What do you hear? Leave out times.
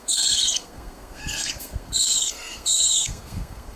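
Budgerigar chicks begging while being hand-fed from a spoon.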